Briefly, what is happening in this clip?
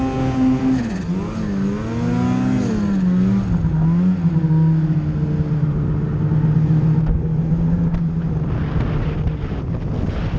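Turbocharged Arctic Cat M8000 snowmobile's two-stroke twin engine running under throttle.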